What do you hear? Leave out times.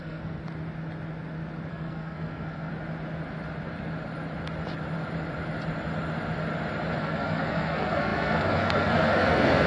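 Freight train hauled by an electric locomotive approaching along the through track.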